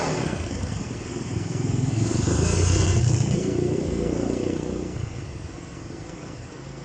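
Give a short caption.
Car traffic passing on a street.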